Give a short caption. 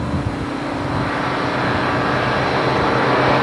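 Voith tug's engines running with a steady droning hum under a loud rushing noise of wind and sea in a storm.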